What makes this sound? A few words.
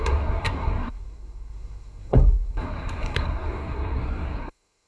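punch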